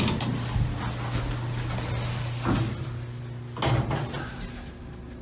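Elevator car's single-speed door closing: a knock near three seconds in, then a louder thud about four seconds in as it shuts, over a low steady hum that stops at the thud.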